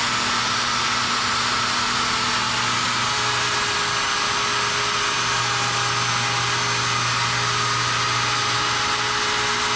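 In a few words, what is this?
router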